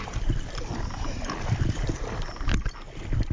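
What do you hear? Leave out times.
Shallow water splashing and sloshing around a wading person's legs, loud and uneven, with a few sharp clicks through it.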